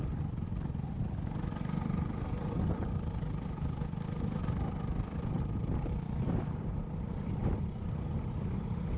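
Yamaha WR250R's single-cylinder four-stroke engine running at a steady, easy pace on a rough gravel track, heard from on the bike. A heavy low rumble from the engine, ground and wind goes on without a break.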